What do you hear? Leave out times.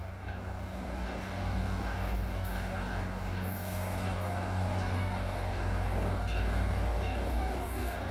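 NJ Transit diesel-hauled commuter train approaching and passing. Its horn sounds a long blast, a short one and another long one.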